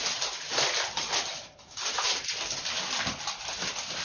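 Clear plastic packaging bag crinkling and crackling in a dense run of small crackles as it is handled and pulled open, with a brief pause a little under two seconds in.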